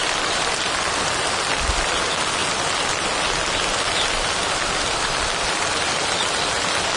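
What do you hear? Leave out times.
Steady rain falling, an even hiss of drops on surfaces, with a few soft low thumps.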